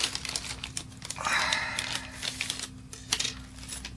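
Clear plastic parts bag crinkling as it is handled and opened, densest about one and a half seconds in. Light clicks and taps sound throughout as small parts are picked out and set down.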